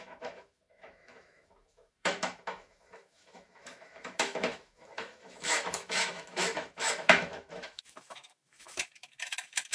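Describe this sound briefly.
Handling noise from a metal tractor cab door frame being shifted and rubbed against a steel work stand: irregular bursts of scraping and small knocks with quieter pauses between.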